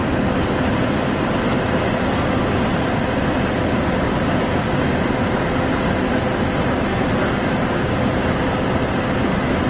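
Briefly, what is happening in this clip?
Freight train of covered hopper cars rolling past at steady speed: a continuous rumble of wheels on rail, with a faint steady hum underneath.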